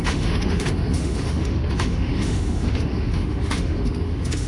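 Steady low drone of an airliner cabin in flight, with a few sharp knocks spread through it.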